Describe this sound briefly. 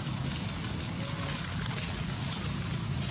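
Steady low outdoor rumble with a few faint short rustles.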